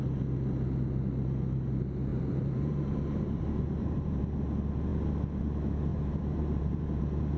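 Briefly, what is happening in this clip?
Light single-engine airplane's piston engine and propeller droning steadily, heard inside the cabin. Its low tone shifts slightly a few times.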